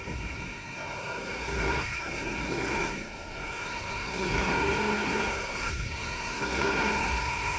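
ATV (quad bike) engine revving up and down under changing throttle while riding a rough track, its pitch rising and falling every second or two.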